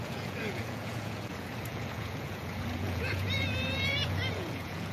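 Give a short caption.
Steady wind noise on the microphone over the wash of shallow creek water running among rocks.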